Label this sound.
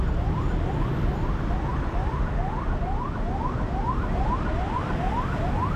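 siren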